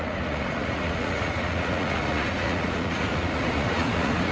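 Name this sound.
freight train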